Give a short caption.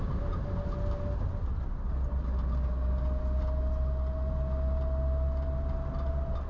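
1952 Willys Wagon driving: a steady low engine drone with a whine that slowly rises and falls in pitch.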